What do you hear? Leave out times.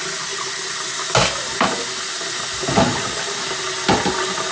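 Tap running steadily into a stainless steel sink during hand dishwashing, with about a dozen sharp clinks and knocks of dishes against the sink and each other.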